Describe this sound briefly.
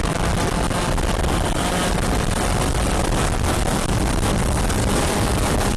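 Yamaha KT100 100cc two-stroke kart engine at racing speed, loud, its revs climbing along the straights and dropping back into the corners again and again. Some wind noise on the microphone.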